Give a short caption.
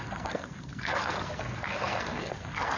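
A lure being worked back through shallow floodwater on a baitcasting rod.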